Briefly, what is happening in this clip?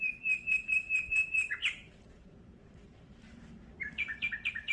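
A bird singing.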